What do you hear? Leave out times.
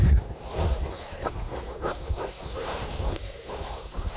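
German Shepherd panting close by, with wind rumbling on the microphone.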